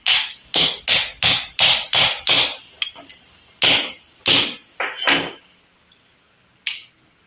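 A knife tapping and chipping at the glass neck around a CRT television's electron gun: a quick run of sharp taps, about three a second, then a few more spaced out, fading to a couple of faint ones near the end.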